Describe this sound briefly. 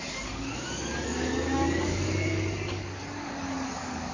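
Automated side-loader garbage truck's engine running and revving as the truck moves.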